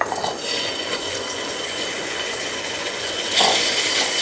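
Cubed meat sizzling in hot oil as it goes into a frying pan. The sizzle starts just after a light knock at the very beginning and gets louder about three and a half seconds in.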